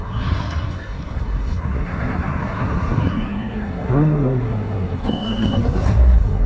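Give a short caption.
Bass boat outboard motor running under way.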